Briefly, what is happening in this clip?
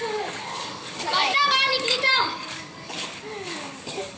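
Children's voices calling and chattering as they play outdoors.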